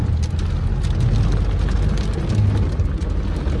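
Heavy storm rain pelting a car's windshield and roof, heard from inside the cabin as a steady patter of many small hits over a constant low rumble.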